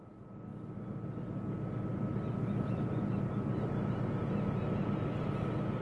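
Low, steady engine rumble of a cargo ship passing close by. It swells over the first couple of seconds, then holds steady, with a faint thin whine above it.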